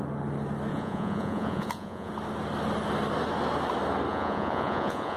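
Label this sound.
plastic housing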